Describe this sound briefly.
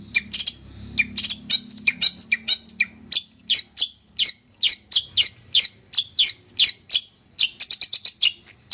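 Long-tailed shrike (cendet) singing.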